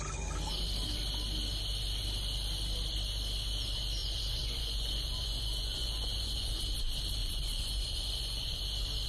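Steady chorus of insects, a constant high-pitched buzzing trill that sets in about half a second in. One short, sharp sound stands out about six and a half seconds in.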